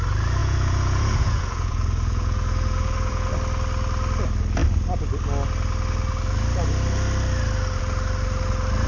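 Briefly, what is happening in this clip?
BMW adventure motorcycle engine revved up and down over and over as the bike churns through deep mud, the rider working the throttle to pull it free of being bogged.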